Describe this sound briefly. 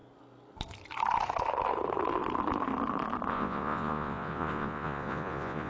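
A canned drink poured from an aluminium can into a stainless-steel mug, a steady gurgling pour.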